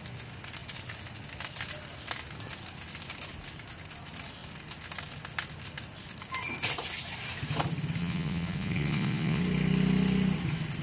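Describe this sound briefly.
A metal spatula scraping and clacking against a wok as fried rice is stir-fried.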